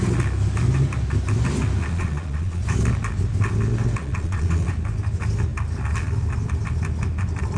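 Vintage pickup truck's engine idling, with an even pulse of about five beats a second.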